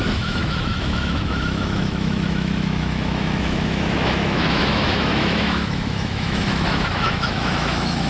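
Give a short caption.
Go-kart engine running hard at racing speed, heard from on board the kart. Wind rush over the microphone swells and fades several times.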